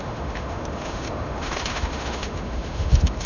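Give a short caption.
Several short bursts of crackling and rustling, with soft low thumps under two of them, over a faint steady hiss.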